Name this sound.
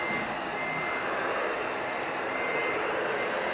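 reversing alarm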